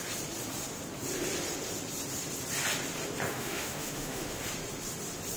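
Cloth duster rubbing across a chalkboard, wiping off chalk in uneven strokes, with a couple of sharper strokes about halfway through.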